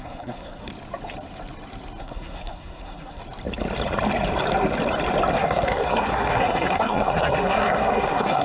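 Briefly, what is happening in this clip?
A scuba diver breathing through a regulator underwater. There are three long bursts of exhaled bubbles, each ending in a short high hiss.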